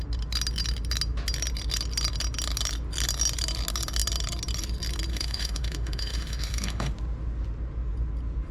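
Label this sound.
cat toy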